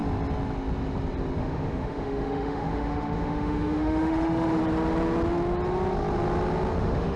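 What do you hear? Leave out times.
Aprilia Tuono V4R's V4 engine through an Ozdany aftermarket exhaust, heard onboard under way. The revs climb and drop sharply several times as the bike accelerates and shifts up through the gears, over a steady rush of wind.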